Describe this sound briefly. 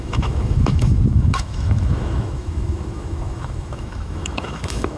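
A softball smacking into a leather fielding glove: a few sharp pops.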